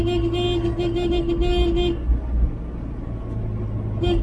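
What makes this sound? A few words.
car horn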